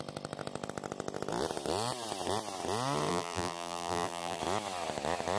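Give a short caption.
McCulloch 10-10 Automatic two-stroke chainsaw idling.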